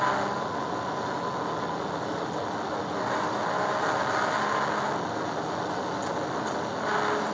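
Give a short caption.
Steady road, tyre and wind noise of a police cruiser travelling at about 130 to 140 mph, heard through the in-car microphone, with a few brief clicks or knocks.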